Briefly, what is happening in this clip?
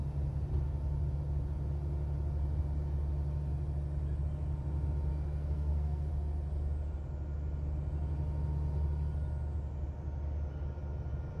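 VDL DB250LF double-decker bus's diesel engine and driveline running steadily under way, heard from inside the passenger saloon.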